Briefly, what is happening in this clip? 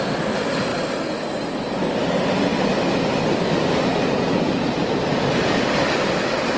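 Freight train of hopper wagons rolling past close by: a steady rumble of wheels on rail.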